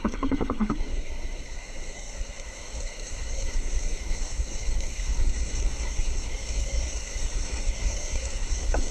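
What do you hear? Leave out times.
Muffled low rumble of seawater around a submerged action camera, with a faint steady hum.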